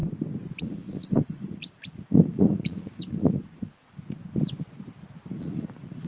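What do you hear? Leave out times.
Shepherd's whistle commands to a working sheepdog.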